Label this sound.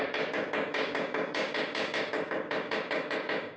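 tile tapping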